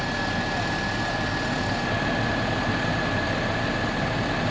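Fire engine's diesel engine idling with a steady low rumble, a thin steady whine running over it.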